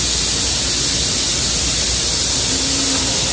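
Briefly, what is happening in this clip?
Steady hissing industrial noise from a running tube mill and welding line, with faint humming tones underneath.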